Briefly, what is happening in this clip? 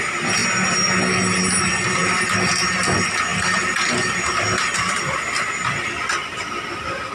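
A cat's claws ticking and scraping on a mesh window screen as it climbs.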